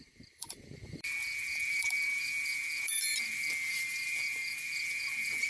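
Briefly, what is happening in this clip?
Insects chirping at dusk: a faint, evenly pulsing high chirp throughout.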